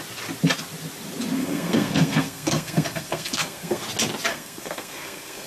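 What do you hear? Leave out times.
A cat's claws clicking and scraping on a plastic drawer unit as it climbs, with light knocks against the drawers.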